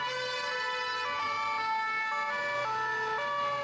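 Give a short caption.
Several two-tone sirens on a convoy of French ambulances and a police car, sounding together and out of step with one another, each stepping back and forth between a high and a low note.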